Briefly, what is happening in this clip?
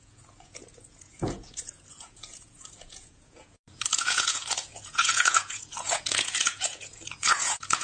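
Close-miked mouth sounds of eating: crunchy bites and chewing of assorted snacks and sweets.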